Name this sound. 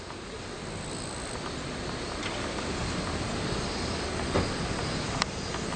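outdoor ambience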